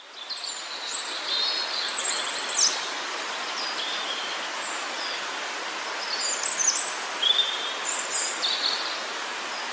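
Forest ambience of scattered high bird chirps and short whistles over a steady hiss. It fades in at the start and cuts off abruptly at the end.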